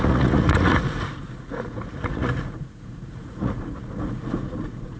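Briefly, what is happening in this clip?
Wind rushing over a kite-mounted camera as the kite comes down.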